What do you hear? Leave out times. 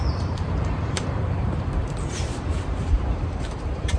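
Small birds chirping now and then, in short falling chirps, over a steady low rumble.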